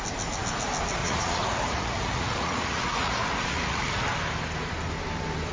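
Steady rumble of distant road traffic.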